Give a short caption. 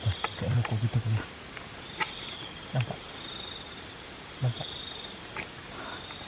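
Steady high-pitched insect drone of the forest.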